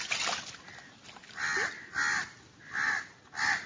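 A crow cawing repeatedly: five short harsh caws, one at the start and four more coming in quick succession through the second half.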